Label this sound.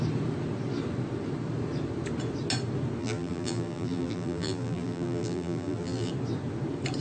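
cutlery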